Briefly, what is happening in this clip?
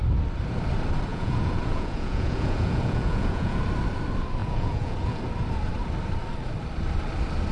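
Bajaj Pulsar NS 200's single-cylinder engine running steadily under way, with a thin steady whine over a dense low rumble of wind on the microphone.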